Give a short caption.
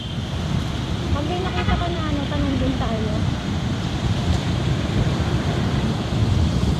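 Motorcycle riding through city traffic: steady engine and road noise with wind buffeting the microphone.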